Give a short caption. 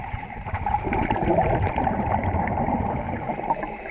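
Scuba divers' regulator breathing, heard underwater.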